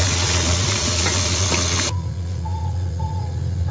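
Kitchen tap water running and splashing onto freshly boiled pasta as it drains in a plastic colander in the sink. The water cuts off abruptly about two seconds in, leaving a steady low hum.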